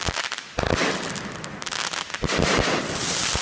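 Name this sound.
fireworks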